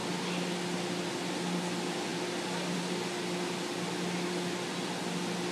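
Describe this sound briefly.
Steady hum and hiss of a metro train standing at the platform, with a low electrical drone held at one pitch.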